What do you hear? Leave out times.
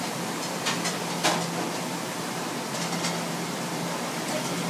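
Commercial conveyor dishwasher and the heated air curtain mounted over its exit running with a steady machine noise and hum, with occasional sharp clatters of plates and racks.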